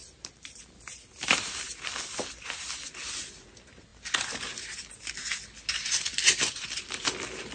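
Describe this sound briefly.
Bare hands crushing and crumbling dyed, pasted gym chalk blocks into loose chalk powder: irregular dry crunches and crackles with soft powdery rustling between, a few crunches louder than the rest.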